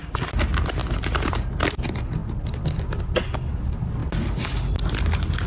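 Clear cellophane bag crinkling and rustling as it is handled and small items are slid into it, with many irregular sharp crackles and ticks.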